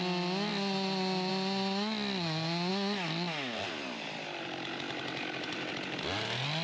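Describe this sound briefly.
Two Stihl chainsaws, a 462 and a 400C, cutting through oak logs at the same time. The engines run at high revs, with their pitch dropping as the chains bite into the wood and climbing again as they clear, and the throttle eases off a few times between cuts.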